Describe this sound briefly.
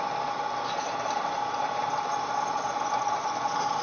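A few sharp metal clicks from handling parts.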